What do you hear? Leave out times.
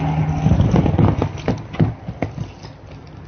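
A baby handling plastic toys and a board book on a play mat: scattered clacks and rattles.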